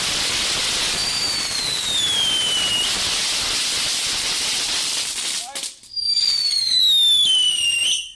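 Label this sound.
firework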